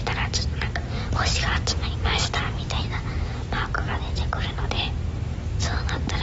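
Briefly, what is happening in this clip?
Soft whispering in short breathy strokes over a low steady hum.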